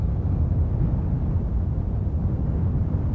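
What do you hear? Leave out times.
Deep, steady rumble of an erupting volcanic crater, without distinct bangs or bursts.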